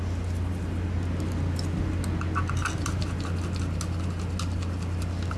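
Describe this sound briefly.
Small scattered clicks and ticks of a precision screwdriver and the plastic shell of a Logitech G604 mouse as its screws are driven back in and the mouse is handled.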